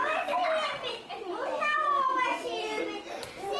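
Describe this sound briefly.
Young children's high voices talking, going on almost without pause.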